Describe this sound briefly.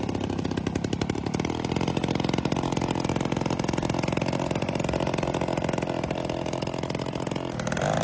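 Large-scale radio-control P-51 Mustang model's propeller engine running steadily.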